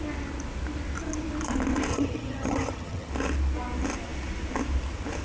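Crunchy fried snacks crackling in a string of short crisp clicks close to the microphone, starting about one and a half seconds in, over a steady low hum.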